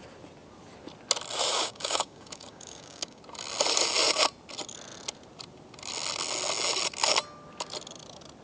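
Mamiya RZ67 Pro II medium format camera being wound on: three ratcheting strokes of about a second each, with a few light mechanical clicks between them, as the film is advanced in the newly attached film back.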